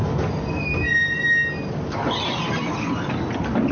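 Tram interior as it pulls into a stop: a high, several-toned squeal of the wheels or brakes lasting about a second and a half, then a brief rush of noise, over the tram's steady rumble.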